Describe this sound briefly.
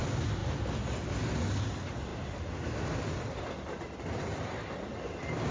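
Norfolk Southern freight train rolling past, a steady rumble of cars with the wheels striking rail joints in a regular repeating rhythm.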